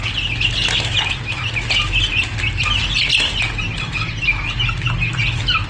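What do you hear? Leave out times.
A flock of chickens clucking and calling continuously, with a few sharper, louder moments scattered through and a steady low hum underneath.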